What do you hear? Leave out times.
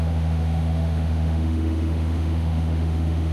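Light aircraft piston engine and propeller running steadily in level flight, heard from inside the cockpit as a loud, even low hum with a noisy rush on top.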